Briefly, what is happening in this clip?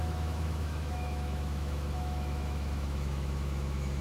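2003 Chevrolet Corvette's 5.7-litre V8 cold start: a brief crank.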